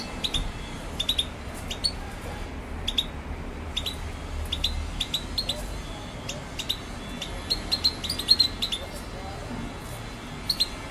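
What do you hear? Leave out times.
Caged European goldfinches calling.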